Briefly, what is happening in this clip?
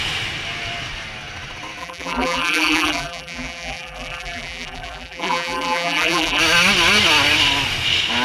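Suzuki RM125 125 cc two-stroke single-cylinder engine being ridden hard, its pitch rising and falling with the throttle.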